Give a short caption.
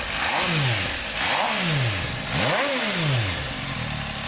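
MV Agusta Brutale 800 RR Dragster's three-cylinder engine idling steadily.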